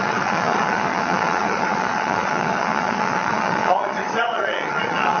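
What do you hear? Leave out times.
Steam-driven Tesla (bladeless disc) turbine running on live steam from the boiler.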